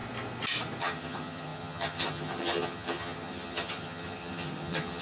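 A USB cable and its connector being handled and fed through a computer case: one sharp click about 0.4 s in, then a scatter of lighter taps and rattles, over a faint steady low hum.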